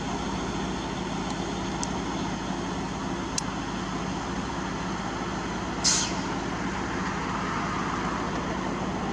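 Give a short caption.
Diesel engines of parked railway track-maintenance machines idling steadily.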